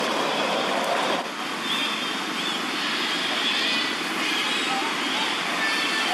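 Steady outdoor background noise, like wind or distant traffic, that dips slightly about one and a half seconds in, with a few faint high chirps in the middle.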